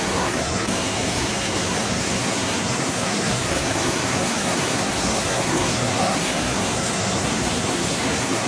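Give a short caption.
Steady rush of Amicalola Falls' lower cascades tumbling over boulders, an even wash of white-water noise.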